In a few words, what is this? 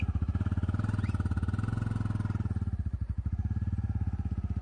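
motorbike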